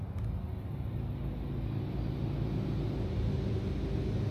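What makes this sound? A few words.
vehicle engine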